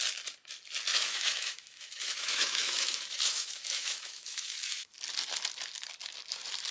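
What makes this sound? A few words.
plastic crinkling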